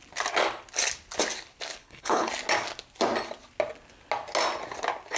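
Steel wrenches and small metal lathe tools clinking and clattering against each other and the plastic toolbox as they are handled and sorted: about a dozen sharp, uneven knocks with a short metallic ring.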